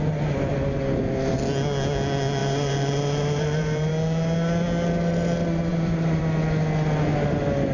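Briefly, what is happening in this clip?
Go-kart engine at racing speed, heard from on board the kart.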